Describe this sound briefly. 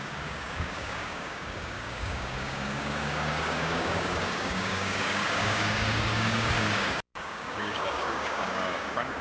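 Street traffic.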